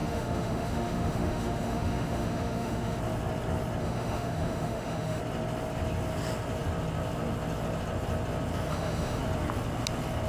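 Steady drone of boiler room machinery: a low rumble with a constant hum. Two short clicks near the end.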